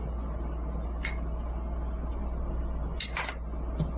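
Small ceramic dishes tapping lightly as they are handled on a table: a faint tap about a second in and a sharper double click a little after three seconds, over a steady low hum.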